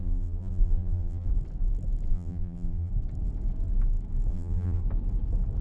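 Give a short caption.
Inside the cabin of a Porsche Cayenne Turbo driving along an unpaved dirt track: a steady, loud low rumble from the engine and tyres, with occasional small ticks.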